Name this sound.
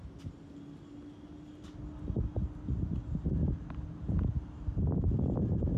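tennis ball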